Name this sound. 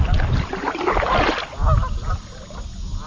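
waterfowl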